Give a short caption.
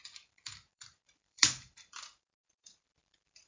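K'nex plastic rods and connectors clicking and snapping together as a model is assembled by hand. There is a series of sharp clicks.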